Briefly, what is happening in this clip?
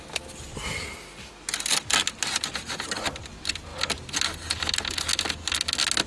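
Plastic interior trim of a Ford Focus RS being pried and handled as its clips let go.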